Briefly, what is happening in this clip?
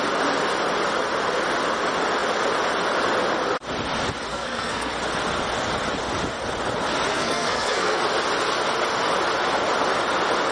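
Heavy storm rain pouring on a corrugated steel roof, a loud steady hiss.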